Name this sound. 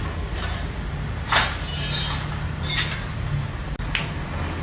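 hand tools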